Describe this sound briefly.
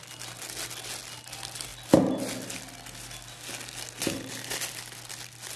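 Plastic packaging crinkling and rustling as a mailer bag is handled and an item in a clear plastic bag is pulled out, with several sharper crackles.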